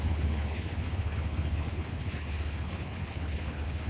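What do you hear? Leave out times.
Wind buffeting the microphone.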